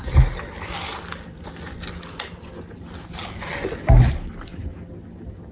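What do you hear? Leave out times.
Drinking from a paper fast-food cup, with soft sipping and rustling from the cup and hands, and two dull thumps.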